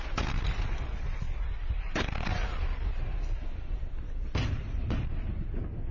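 Aerial bombs exploding in an airstrike: about five sharp, loud blasts spaced a second or two apart over a continuous heavy rumble.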